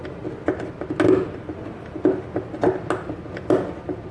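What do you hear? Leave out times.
Irregular sharp clicks and taps of a plastic pushbutton contact block and its wires being handled on a tabletop.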